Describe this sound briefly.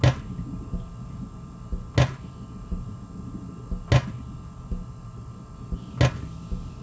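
Water dripping from a kitchen tap into a steel sink.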